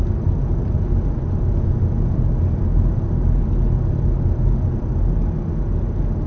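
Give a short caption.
Steady road noise inside a moving car's cabin: a low rumble of tyres and engine while driving straight ahead at an even speed.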